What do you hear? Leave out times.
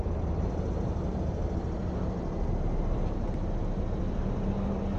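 Steady low rumble of wind buffeting the camera microphone on an open boat, with a faint droning hum under it and a few scattered clicks.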